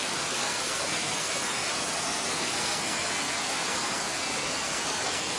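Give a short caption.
Waterfall pouring into a rocky pool.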